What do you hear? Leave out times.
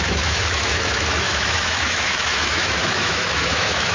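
HO scale Roco E10 model electric locomotive hauling container wagons along the track: a steady rumble of small metal wheels on the rails with the motor running.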